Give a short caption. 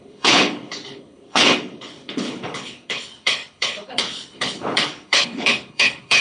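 Wooden mallet beating the folded edge of a galvanized steel sheet trunk.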